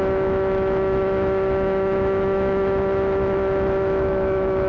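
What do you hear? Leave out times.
Yamaha MT-09's three-cylinder engine running through a Yoshimura R55 slip-on exhaust under way, loud and continuous.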